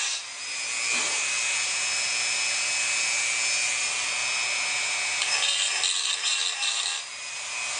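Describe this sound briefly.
Dremel 4000 rotary tool with a porting bit running at high speed, grinding the ports of a Chinese 80cc two-stroke bicycle engine cylinder: a steady high whine over a grinding hiss.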